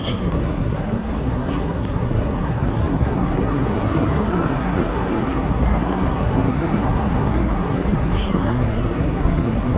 南王里, Taitung City - In the street
In the street, Birdsong, Traffic Sound, Aircraft flying through, The weather is very hot
Zoom H2n MS +XY
Taitung City, Taitung County, Taiwan, 9 September 2014, ~08:00